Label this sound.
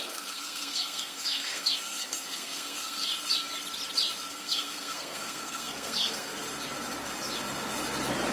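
bird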